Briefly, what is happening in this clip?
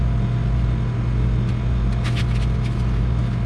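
Steady low mechanical hum of commercial kitchen equipment.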